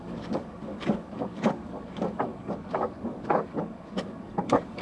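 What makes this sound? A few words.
plastic face shield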